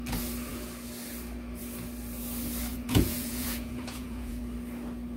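Hands smoothing a T-shirt and laying a sheet of heat transfer vinyl on a heat press platen: faint handling and rustling with a few light clicks and one soft thud about two and a half seconds in, over a steady low hum.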